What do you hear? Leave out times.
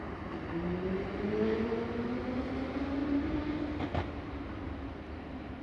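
Diesel locomotive engine throttling up over a steady rumble.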